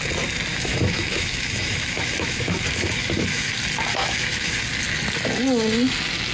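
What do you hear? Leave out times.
Butter melting and sizzling in a nonstick frying pan while a wooden spatula stirs it, knocking against the pan a few times.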